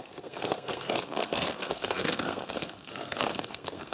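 Cardboard and paper of an advent calendar crinkling and tearing as a door is pried open by hand, with a rapid run of small crackles.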